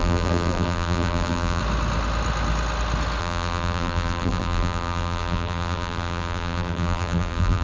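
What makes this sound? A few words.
tractor engine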